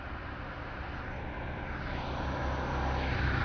kautenbach, through road 322, traffic
more traffic sound - here a row of cars driving in both directions of the street.
Kautenbach, Durchgangsstraße 322, Verkehr
Das Geräusch von Verkehr. Hier ein einzelnes Auto gefolgt von Motorrädern.
Kautenbach, rue traversante n°322, trafic
Le bruit du trafic Ici une voiture seule suivie de mot
Project - Klangraum Our - topographic field recordings, sound objects and social ambiences